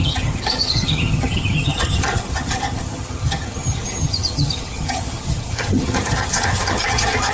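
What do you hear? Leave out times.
Burgers and sausages sizzling on a gas barbecue grill.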